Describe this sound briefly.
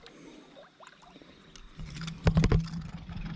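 A hooked European carp splashing at the surface in shallow water as it is drawn in to the bank.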